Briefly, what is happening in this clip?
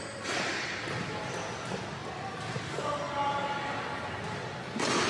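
Scattered thuds and slaps on a gym's sports-court floor, each ringing on in the large hall.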